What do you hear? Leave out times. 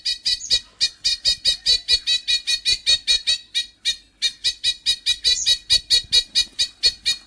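New Zealand bellbird (korimako) giving its harsh, disjointed yeng-like alarm call.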